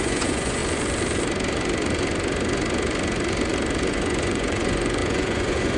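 Film projector running: a steady mechanical whirring rattle that ends with a sudden loud hit at the very end.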